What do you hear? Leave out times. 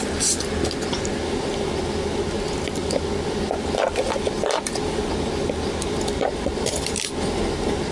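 Scattered small clicks and short scrapes of a plastic pry card being worked between a smartphone's cracked LCD and its frame to lift the screen off, over a steady low background hum.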